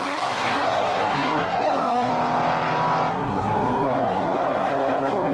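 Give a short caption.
Historic racing cars accelerating away one after another, several engines running at once, their pitch climbing and dropping back at gear changes.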